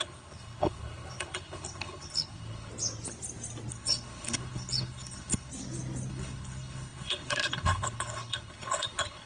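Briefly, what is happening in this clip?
Close handling noise of small parts being assembled: scattered light clicks and knocks of the bell cap and bead.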